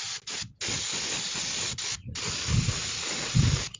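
Paint spray gun hissing as it sprays red paint onto a sewing machine's cast body, cutting off briefly about four times as the spraying stops and starts.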